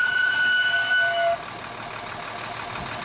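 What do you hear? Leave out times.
Rear-loading garbage truck's diesel engine running as the truck moves slowly, with steady engine and road noise.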